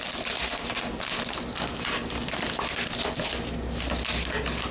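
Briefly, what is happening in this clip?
Plastic soup-mix pouches crinkling and crackling as a baby grabs and pulls at them.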